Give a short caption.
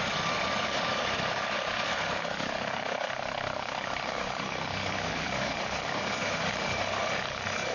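Twin-turbine MD 902 Explorer (NOTAR) air ambulance helicopter lifting off and climbing away. The rotor and engine noise is loud and steady throughout.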